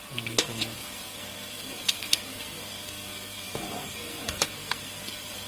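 A plastic-lidded glass tea pitcher being handled: a few sharp clicks and taps of its plastic lid and fittings, over a low steady hum.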